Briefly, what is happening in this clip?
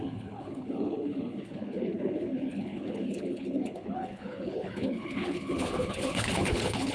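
Several domestic pigeons cooing in a small enclosed loft, a continuous low murmur of calls.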